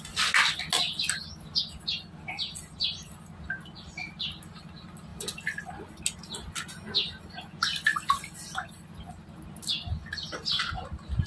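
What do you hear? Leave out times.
Small birds chirping on and off in short high calls, with faint clicks and small splashes as live crabs are handled in a basin of water.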